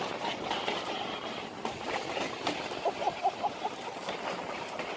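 Wicker basket toboggan sliding fast on its wooden runners over asphalt: a steady rough scraping noise with small knocks, and a few short squeaks about three seconds in.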